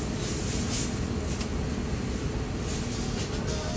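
Steady low cabin rumble of an Airbus A350-900 taxiing after landing: engines at idle and wheels rolling on the taxiway, with a few faint knocks.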